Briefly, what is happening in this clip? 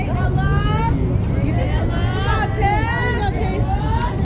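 Distant voices from players and onlookers calling out on and around the field, in several short spells, over a steady low rumble.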